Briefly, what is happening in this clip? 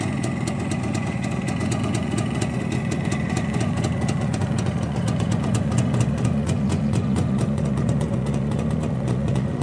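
Jawa 350 type 360 motorcycle's two-stroke twin engine on its first start: a few short knocks.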